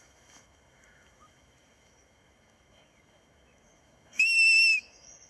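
Dog-training whistle blown twice near the end: two loud, steady, high single-pitched blasts, each a little over half a second long and about a second and a half apart, signalling to the dog that has been sent ahead.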